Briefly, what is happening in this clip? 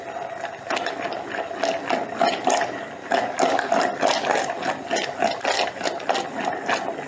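Hand-held immersion blender switching on and running in a tall beaker of raw lamb, olive oil and eggs. Its steady motor hum carries a constant irregular clatter and knocking as the blade chops through the thick mixture, which is hard to blend with a hand blender.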